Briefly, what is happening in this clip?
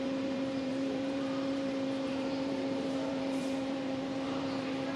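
Steady ventilation hum of a large hangar's air-handling fans, a constant low tone over a even rush of air.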